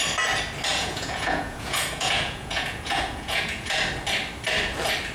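Hydraulic engine hoist being pumped by hand to lift a pickup bed: the metal handle, hook and chain clink and rattle with each stroke, two or three sharp clatters a second.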